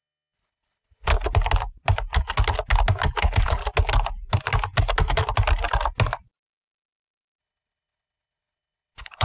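Typing on a computer keyboard: a quick run of key clicks for about five seconds, with a couple of brief pauses, then a short burst of a few more keystrokes near the end.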